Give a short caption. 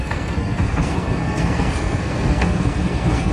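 Pakistan Railways passenger coaches rolling past close by: a steady rumble of steel wheels on the rails.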